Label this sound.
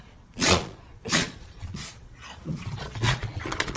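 dog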